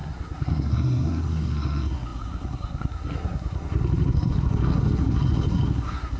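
Motorcycle engine running with a fast, even exhaust beat. It is revved twice, louder for a second or two about half a second in and again from about three and a half seconds in.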